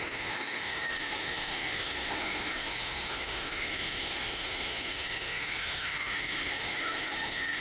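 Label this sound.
angle grinder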